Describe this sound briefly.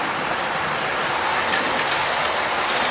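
Model railway train, an unrebuilt Merchant Navy class locomotive hauling coaches, running along the track.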